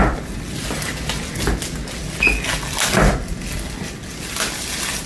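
Clear plastic wrapping being pulled off a gift box by hand, crinkling and tearing, with two louder crackles about half a second and three seconds in.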